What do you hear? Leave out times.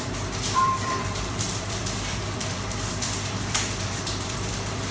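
A steady low machine hum.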